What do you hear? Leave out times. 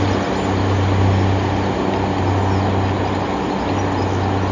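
Class 143 Pacer diesel railbus pulling away, its underfloor diesel engine giving a steady low drone that slowly fades as the train moves off.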